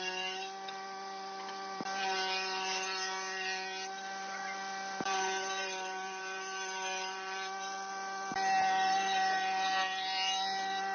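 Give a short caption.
Thickness planer running with a steady motor hum, with repeated louder passes as its cutterhead shaves boards fed through it.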